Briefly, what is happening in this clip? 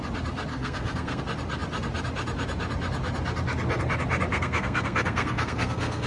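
A dog panting fast and evenly, over a steady low rumble.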